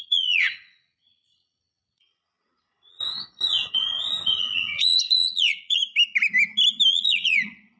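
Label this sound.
magpie-robin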